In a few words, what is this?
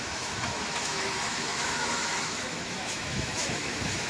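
motorcycle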